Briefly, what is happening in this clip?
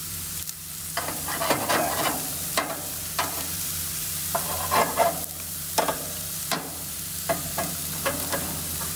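Seasoned beef steaks and sausages sizzling on a hot barbecue grill grate: a steady hiss with frequent crackles and pops.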